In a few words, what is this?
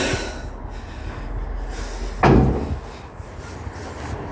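thump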